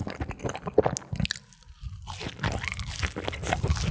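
Close-miked crunching and chewing of a seasoning-coated fried cheese stick. The crunching breaks off briefly a little before the middle, then comes back thicker and louder.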